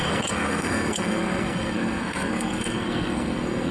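Street background with a steady low rumble of road traffic, and a few sharp clinks, about half a second, one second and two and a half seconds in.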